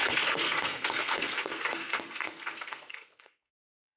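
Audience applause, a haze of clapping with some loud individual claps standing out, thinning and fading until it cuts off to silence about three and a half seconds in.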